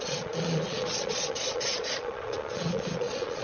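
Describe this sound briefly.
A large wooden blank spinning on a wood lathe while it is sanded by hand: a steady sanding noise over a steady hum from the lathe.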